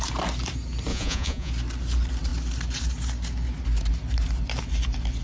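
Stack of game cards being handled and sorted through: a scatter of light clicks and slides, over a low steady hum.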